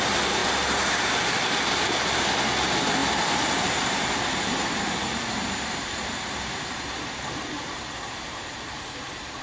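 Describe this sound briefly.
Class 150 diesel multiple unit passing close by along the platform.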